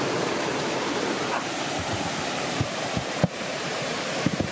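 Waterfall rushing steadily as white water pours over the rocks close below. A few brief low knocks break through it, the sharpest about three and a half seconds in.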